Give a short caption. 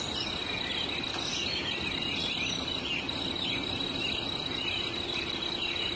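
Outdoor insect chorus, likely crickets.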